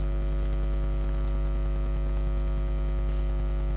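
Steady electrical mains hum, a low drone with a buzzy stack of even overtones above it, unchanging throughout.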